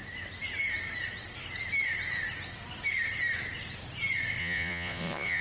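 A bird calling over and over, a short phrase of falling chirps repeated about once a second, with a thin steady high whine behind it.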